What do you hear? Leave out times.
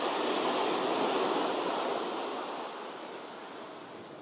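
Ocean surf breaking and washing up a sandy beach in a steady rush.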